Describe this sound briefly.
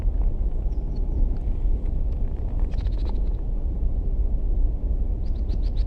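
Crows cawing a few times in the distance, in short scattered calls, over a faint steady low rumble.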